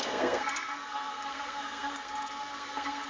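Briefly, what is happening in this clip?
A steady mechanical hum.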